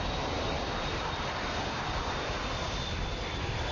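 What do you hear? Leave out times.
Aircraft engine noise.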